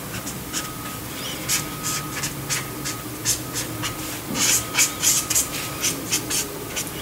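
A felt-tip marker drawing on paper: faint, short scratchy strokes in quick runs as lines are sketched in.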